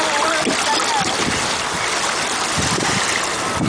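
Wind buffets the microphone over a steady wash of shallow sea water, with a few low thumps and a sharper one near the end. A voice trails off right at the start.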